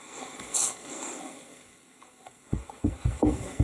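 Clear acrylic stamp block being tapped repeatedly onto an ink pad to ink the stamp: a quick run of soft, low taps in the last second or so, after a faint brief rustle about a second in.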